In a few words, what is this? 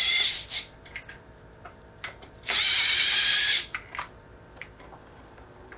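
power drill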